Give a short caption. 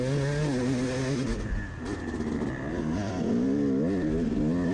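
Yamaha 250 two-stroke dirt bike engine heard from on the bike while it is ridden hard on a dirt trail, revving up and falling back again and again through throttle and gear changes. The throttle is briefly closed a few times.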